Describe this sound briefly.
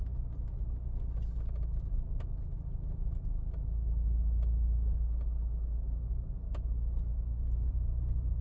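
Steady low rumble of a moving car, with scattered light clicks and rattles.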